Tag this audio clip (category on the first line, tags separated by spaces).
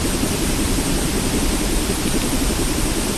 Soundscapes > Nature
Dendrophone soundscape weather-data field-recording nature sound-installation phenological-recording natural-soundscape raspberry-pi data-to-sound artistic-intervention alice-holt-forest modified-soundscape